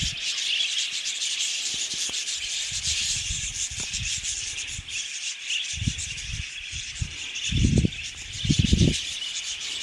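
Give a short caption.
A steady high-pitched hiss, with dull low thumps now and then.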